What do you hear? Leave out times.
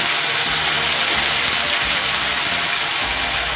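Onion, ginger-garlic paste and cumin paste sizzling in hot mustard oil in a wok, with a metal spatula scraping and stirring against the pan. The hiss is steady and slowly gets quieter.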